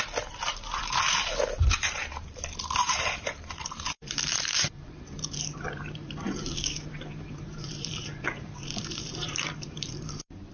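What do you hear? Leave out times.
Close-miked ASMR eating sounds: crisp wafer rolls and sweets being bitten, crunched and chewed, in a run of short clips.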